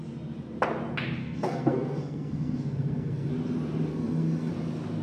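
Pool cue striking the cue ball, then hard clacks of billiard balls knocking together: four sharp clicks within about a second.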